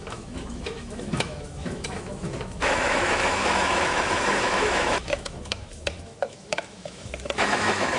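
Countertop blender puréeing cooked black glutinous rice porridge, run in two bursts: one of about two and a half seconds, then another starting near the end. Before it, a spoon clinks and scrapes as the rice is ladled from a steel pot into the blender jug.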